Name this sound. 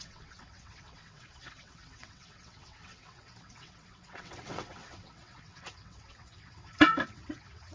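water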